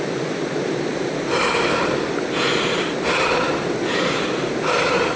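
A man breathing hard through his mouth, five faint short breaths about a second apart starting about a second in, over a low steady hiss.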